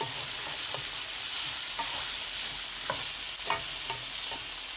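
Onion-and-spice masala sizzling in hot oil while a utensil stirs it, knocking and scraping against the pan about once a second, one knock louder than the rest about three and a half seconds in.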